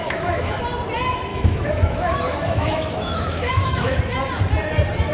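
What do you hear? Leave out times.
Basketball bouncing on a hardwood court during play, with many indistinct voices of players, coaches and spectators calling and chatting, echoing in a large sports hall.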